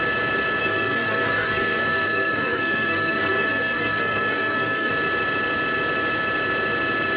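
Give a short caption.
A helicopter in flight: an even, steady rushing drone with several high whining tones held at a constant pitch.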